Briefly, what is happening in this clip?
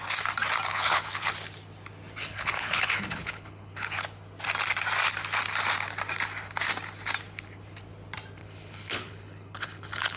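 Scissors snipping and crinkling the baking-paper lining of a cake tin, in several short bouts with pauses between, over a steady low hum.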